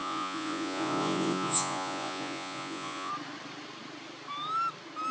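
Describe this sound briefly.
Baby macaque giving short, arched cries: a couple of single calls.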